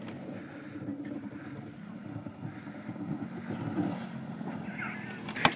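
Fourth-generation Honda Civic's engine running steadily at low revs as the car pushes a homemade plough blade through snow, slowly getting louder as it comes closer. A sharp knock sounds near the end.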